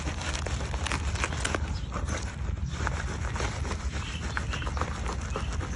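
Large kitchen knife slicing through ripe jackfruit, a run of small crackles and scrapes as the blade cuts the fibrous flesh and core.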